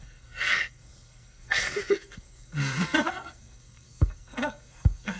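Laughter in short breathy bursts about a second apart, with two dull thumps near the end.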